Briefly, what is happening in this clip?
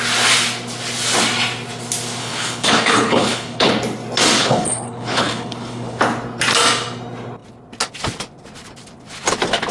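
Steel plates being shifted on a steel table and locking C-clamps being closed on them, giving irregular metallic clicks and knocks.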